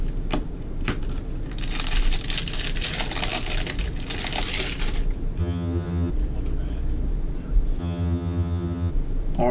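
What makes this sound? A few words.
card pack wrapper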